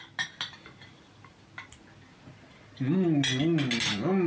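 Metal cutlery clinks sharply against a ceramic bowl several times, then a man hums an appreciative 'mmm' of enjoyment while eating, his pitch rising and falling in waves over the last second and a half.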